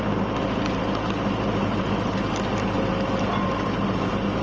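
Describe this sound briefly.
LS XR4040 compact tractor's diesel engine running steadily, driving a tractor-mounted hydraulic log splitter.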